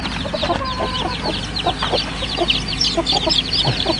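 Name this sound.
chicken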